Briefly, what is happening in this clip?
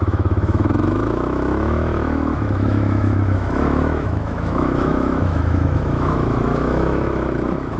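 Suzuki DR-Z400S single-cylinder four-stroke engine under way on a tight dirt trail, its revs rising and falling continually with the throttle.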